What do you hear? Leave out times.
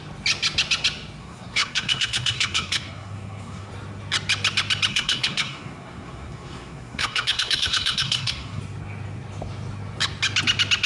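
Little spiderhunter calling.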